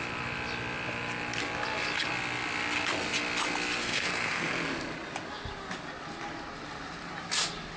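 An engine running steadily close by that fades out about halfway through, with scattered sharp clinks and knocks and faint voices.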